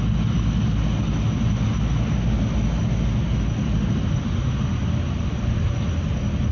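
Steady low drone of a blimp's propeller engines.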